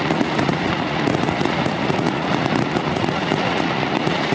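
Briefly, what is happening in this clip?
Aerial firework shells bursting in a dense, continuous barrage: many bangs running together with crackling, with no break.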